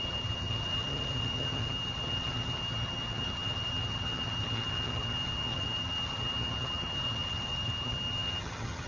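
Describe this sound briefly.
Dilatometer control unit buzzer sounding one steady high tone.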